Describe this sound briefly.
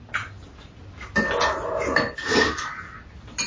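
Metal spoons and chopsticks clinking and scraping against bowls while eating.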